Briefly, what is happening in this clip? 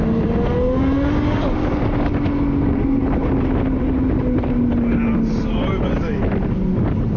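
Car engine heard from inside the cabin while driving on a racetrack.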